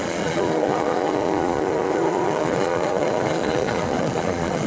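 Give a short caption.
SEPTA Comet I passenger coaches of an electric push-pull train rolling past close by, their wheels clicking over the rail joints.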